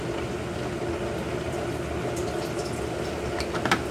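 Liquid pouring from a plastic jug over a steady background hum, with a few light clicks near the end as the jug's cap goes back on.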